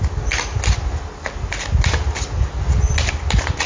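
Tarot cards being shuffled by hand: a quick, irregular run of card clicks and slaps, several a second, over low thumps of handling.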